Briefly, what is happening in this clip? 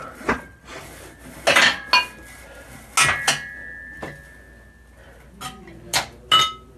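Metal clips on a resistance band clinking and rattling as the band is handled and untangled. The clinks are sharp and irregular, some ringing briefly.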